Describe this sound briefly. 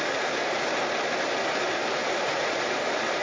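Single-engine high-wing light aircraft's engine and propeller running steadily in flight, heard from inside the cockpit along with rushing airflow. The engine holds one constant tone.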